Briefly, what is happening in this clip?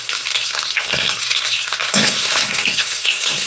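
Pieces of pork and chicken sizzling in hot oil in a pot, a steady hiss full of small crackles and pops as the meat sears.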